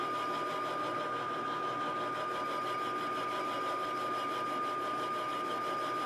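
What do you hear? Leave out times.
Vertical milling machine cutting into the aluminium crankcase of a 1947 Harley-Davidson EL Knucklehead: a steady machining noise with a constant high-pitched whine.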